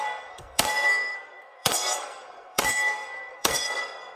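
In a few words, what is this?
pistol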